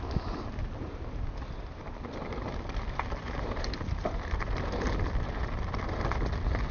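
Mountain bike rolling downhill: steady crackling tyre noise over the track with scattered clicks and rattles from the bike, and wind buffeting the microphone in a constant low rumble.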